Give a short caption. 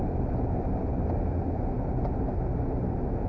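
Car driving, heard from inside the cabin: a steady low rumble of engine and tyre noise.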